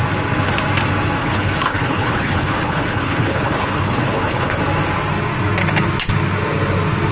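Clams simmering in bubbling broth in a skillet on a gas burner, over a steady low hum. A metal ladle clicks now and then against the pan and the clam shells as it stirs, with a sharper knock about five and a half seconds in.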